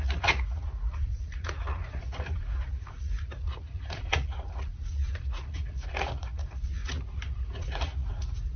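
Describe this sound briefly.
Plastic pocket sleeves in a ring binder crinkling and rustling as the pages are handled and turned, with irregular soft crackles and taps over a steady low hum.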